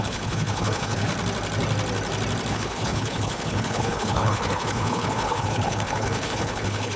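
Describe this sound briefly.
Melco multi-needle embroidery machine running, its needles stitching rapidly and evenly through a felt boot.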